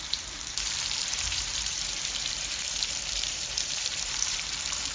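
Mackerel fillets frying in hot vegetable oil in a pan: a steady, hissing sizzle that jumps louder about a second in.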